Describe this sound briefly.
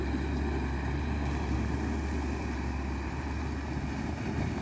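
Loaded diesel dump truck driving past, its engine running steadily with a low rumble.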